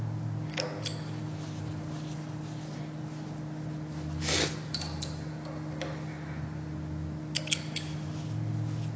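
A few light metallic clicks and clinks with a short ring, and a brief scrape about halfway, as a hex key and steel parts of a tapered-roller-bearing live center are handled while its bearing preload nut is set. A steady low hum runs underneath.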